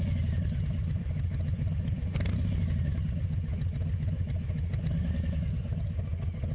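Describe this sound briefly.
Harley-Davidson Street Bob's Milwaukee-Eight V-twin idling steadily through freshly fitted Rinehart slip-on mufflers, a low, even exhaust beat.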